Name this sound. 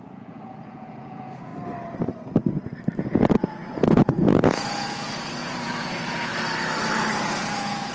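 go-kart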